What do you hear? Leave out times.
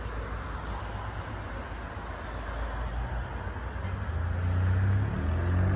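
A motor vehicle's engine growing steadily louder as it comes closer.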